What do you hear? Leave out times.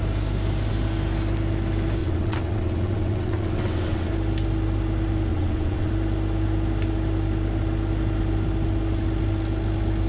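Diesel engine of a compact construction machine running steadily, with scattered sharp clicks and knocks.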